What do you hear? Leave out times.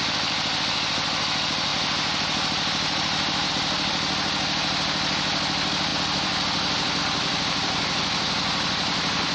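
Band sawmill running steadily, its blade sawing through a large damar (Agathis) log, with a continuous hum and a high hiss.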